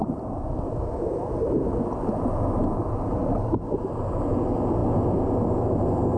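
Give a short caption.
Muffled underwater rumble and rush of seawater around a camera held below the surface.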